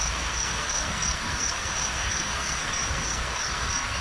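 Insects chirping in a steady high-pitched pulse, about three chirps a second, over a constant hiss of background insect and ambient noise.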